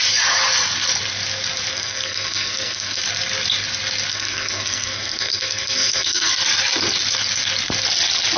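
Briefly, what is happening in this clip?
Chicken rolls sizzling in hot oil in an aluminium frying pan as they are laid in one after another.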